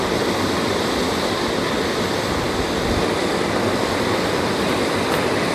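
Steady, even rush of falling water from a waterfall and its cascades.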